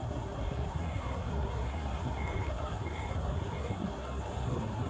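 A vehicle's reversing alarm beeping six times at an even pace, about one and a half beeps a second, then stopping, over a steady low rumble.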